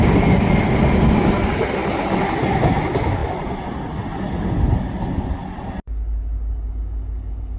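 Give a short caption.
A Class 66 diesel locomotive, with its EMD two-stroke engine, passes close at speed hauling a long train of cement tank wagons.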